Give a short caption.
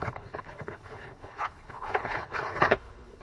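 Packaging of a new cabin air filter being handled and opened.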